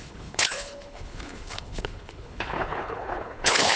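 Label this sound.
shotgun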